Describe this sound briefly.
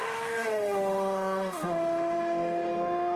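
Racing sidecar outfit's four-stroke engine of up to 1200 cc running hard.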